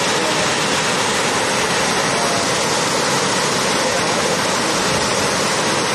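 Steady rush of a waterfall: the several streams of Ethipothala Falls dropping about 21 m over a rock ledge into the pool below.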